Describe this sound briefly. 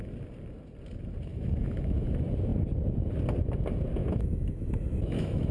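Downhill mountain bike riding: the tyres rumble over the dirt trail and wind buffets the helmet-mounted camera, rising and falling with speed and dipping briefly a few times.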